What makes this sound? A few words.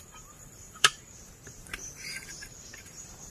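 bamboo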